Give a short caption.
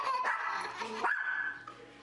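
Small white dog barking in several short, high-pitched yips.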